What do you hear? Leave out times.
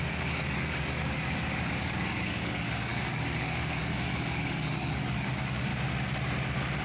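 Several diesel farm tractor engines running steadily under load, chained together and pulling a loaded trailer through mud.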